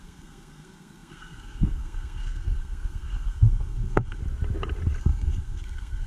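Water sloshing and splashing around an action camera's housing as it is lowered to the surface of a shallow river, with sharp knocks from handling. It starts about one and a half seconds in, after a quieter stretch.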